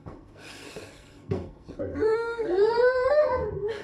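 A high, wavering whine from a voice, lasting about a second and a half and rising then falling in pitch, starting about halfway through. It is preceded by a brief hiss and a click.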